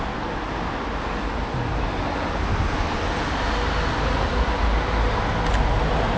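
Steady outdoor urban background noise: a low rumble with hiss. There is a faint click about five and a half seconds in.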